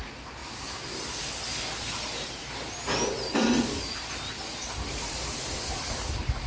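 Outdoor ambience: a steady rushing hiss with a few high chirps about three seconds in, and one loud short thump about three and a half seconds in. The sound cuts out abruptly just before the end.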